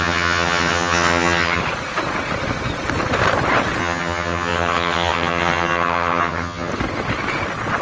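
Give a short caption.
Wind rushing over the microphone with steady engine and road noise from riding on a motorcycle.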